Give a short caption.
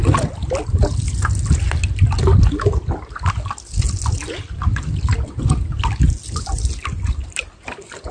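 Canoe paddles dipping into lake water, with irregular splashes, trickles and drips from the blades between strokes.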